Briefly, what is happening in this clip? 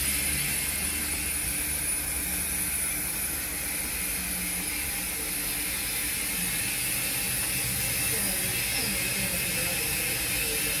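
0 gauge model steam locomotive running slowly over the layout's track: a steady mechanical whirr of its electric motor and gears, with wheel noise on the rails.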